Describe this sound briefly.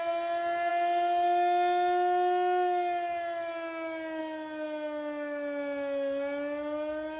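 Federal Signal Model 5 mechanical fire siren sounding a wail.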